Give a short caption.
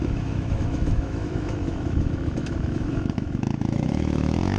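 Kawasaki KDX two-stroke dirt bike engine heard from on board, running and revving up and down with the throttle, its pitch rising and falling.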